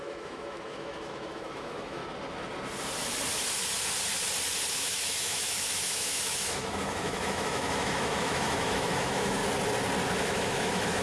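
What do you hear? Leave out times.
Shay geared steam locomotive.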